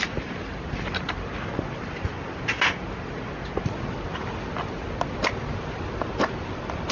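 Split firewood knocking and clattering as pieces are stacked in a fire pit: a few sharp wooden clacks, the loudest about three seconds in, with lighter ticks between.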